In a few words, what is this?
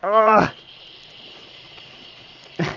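laugh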